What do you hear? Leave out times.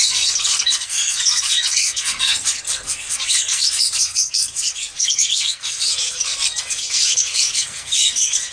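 Zebra finches chirping and twittering, a dense, steady high-pitched chatter.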